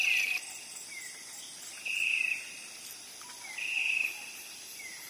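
Insect calling in short, loud, buzzy trills about every two seconds, each trill followed by a brief falling chirp, over a faint steady hiss.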